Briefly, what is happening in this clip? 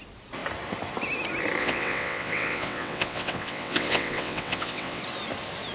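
African wild dog pups giving high-pitched twittering squeaks and chirps, with rustling and small clicks of movement in dry grass.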